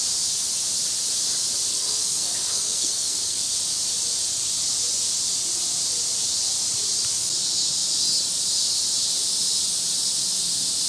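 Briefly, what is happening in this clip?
Steady, high-pitched chorus of cicadas: a dense hiss with a faint pulsing texture that does not let up.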